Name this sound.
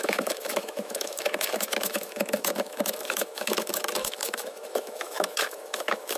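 wood boards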